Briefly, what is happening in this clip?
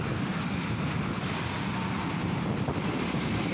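Steady road-traffic noise from many motorcycles and other vehicles passing: a continuous engine and tyre rumble, with brief high-pitched tones sounding a few times.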